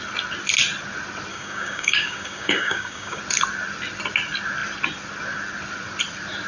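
Close-miked chewing of soft frosted cake: a string of short wet mouth clicks and smacks, about one every half second to second, the strongest about a second in.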